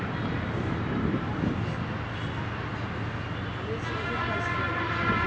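A horn sounds as one steady held note, lasting about two seconds near the end, over a steady low background rumble.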